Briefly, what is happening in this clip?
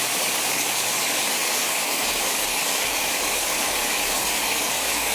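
Heavy rain pouring down steadily, a constant loud hiss of a downpour.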